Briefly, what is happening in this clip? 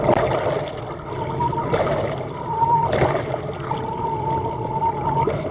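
Underwater water noise beside a boat hull, with many short wavering whistle-like tones and several sharp clicks or splashes scattered through it.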